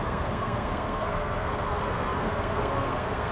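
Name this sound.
traffic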